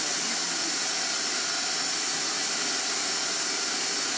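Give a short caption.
Steady radio hiss between stations, played through the Crown CSC-950L radio cassette recorder's speakers while its tuner is moved from one station to the next.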